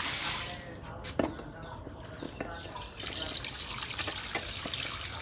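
A pot of water bubbling on a gas burner, with a steady hiss that grows louder about halfway through and a few light clicks.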